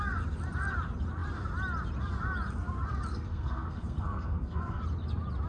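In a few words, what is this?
bird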